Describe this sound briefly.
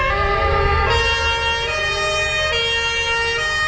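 Several two-tone emergency-vehicle sirens sounding at once, each alternating between two notes and overlapping out of step at different pitches, over the low running of vehicle engines.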